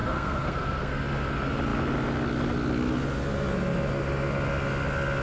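Yamaha Aerox scooter's single-cylinder engine running steadily at highway speed, about 80 to 90 km/h, with a constant drone and no gaps.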